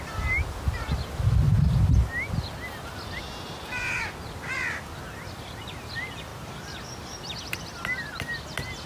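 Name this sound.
hammer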